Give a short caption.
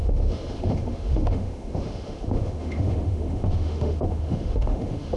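Footsteps of several hikers on a wooden boardwalk, an irregular run of thuds on the planks, with wind rumbling on the microphone.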